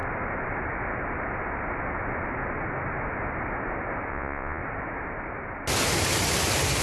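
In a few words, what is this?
waterfall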